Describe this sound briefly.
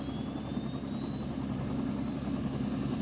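Aircraft turbine engine starting up: a whine rising in pitch.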